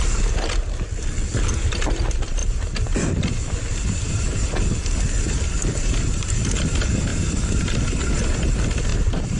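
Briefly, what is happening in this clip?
Mountain bike descending a dirt singletrack: continuous wind rush over the microphone and tyre rumble on the trail, with frequent knocks and rattles from the bike as it hits roots and bumps.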